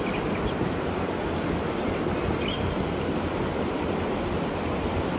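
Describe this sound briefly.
Shallow river water rushing steadily over rocky riffles close to the microphone.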